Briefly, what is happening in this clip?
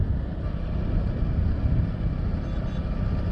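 Motorcycle riding at a steady speed along a paved road, heard from the rider's seat: the engine runs evenly with a low rumble of wind and road noise and no change in pace.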